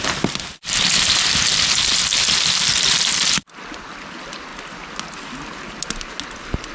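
Fish fillets frying in oil in a metal tray over a campfire: a loud, steady sizzle that cuts off abruptly a little under three and a half seconds in. After that comes a much quieter hiss with a few faint ticks.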